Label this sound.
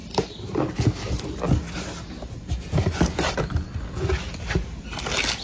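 cardboard box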